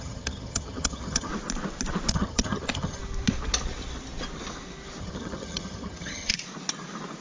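Farrier's hammer tapping steel nails into a horseshoe on a mule's hoof: a quick run of sharp taps, about three a second, for a few seconds, then a few scattered taps.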